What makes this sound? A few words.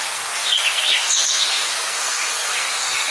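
horse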